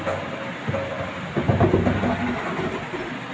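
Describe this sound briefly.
Wooden cupboard door and its fittings being handled.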